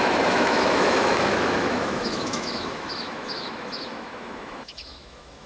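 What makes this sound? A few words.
birds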